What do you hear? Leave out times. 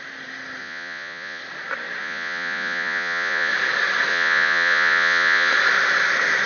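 Jet ski engine running with a rush of wind and water.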